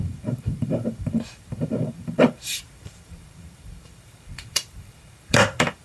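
Zebra F-301 ballpoint pen scratching on a paper sticky note in short strokes as a word is written and underlined. Near the end come two sharp knocks, the metal pen being set down on a hard desk, the first the louder.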